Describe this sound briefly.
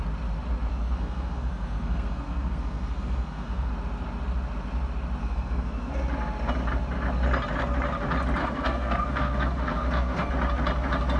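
Liebherr R317 Litronic crawler excavator's diesel engine running.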